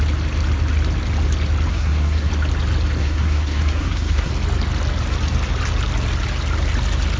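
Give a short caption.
Koi pond water: a bubbler fountain and a small stone waterfall splashing and trickling steadily into the pond, over a steady low rumble.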